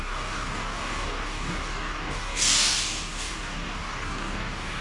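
Crane truck's engine running steadily, with a loud burst of air hiss about two and a half seconds in and a shorter, fainter one right after.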